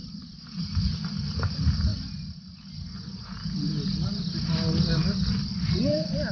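Steady high-pitched chorus of insects over a low rumble.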